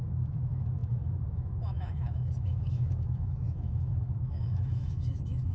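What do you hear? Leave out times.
Car on the road, heard from inside the cabin: a steady low road and engine rumble.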